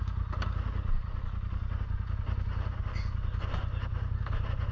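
Polaris RZR turbo side-by-side driving off-road: a steady low engine rumble with scattered rattles and clicks, and one louder knock about a second in.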